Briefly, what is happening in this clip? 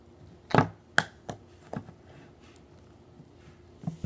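Scattered sharp clicks and taps from hands handling things close to the microphone, about a dozen at uneven spacing.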